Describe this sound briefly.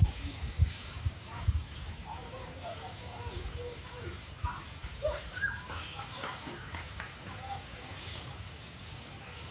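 A steady high-pitched insect drone.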